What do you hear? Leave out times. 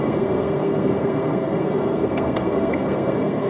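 Steady hum of the lab's air handling.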